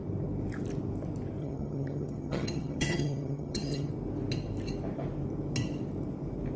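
A person chewing and eating with their fingers: soft wet mouth sounds with short smacks and clicks about once a second, over a low steady hum.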